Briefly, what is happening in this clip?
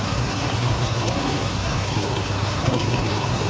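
Steady road noise inside a car cruising on an expressway: a constant low drone of engine and tyres under an even rush of wind and road noise.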